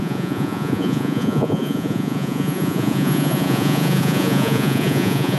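Small step-through motorcycle engines running close by, getting somewhat louder about four seconds in.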